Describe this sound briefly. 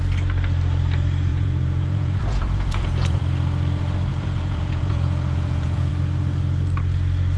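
Compact excavator's engine running steadily under working load, with scattered knocks and scrapes as the bucket digs and drops dirt and stones.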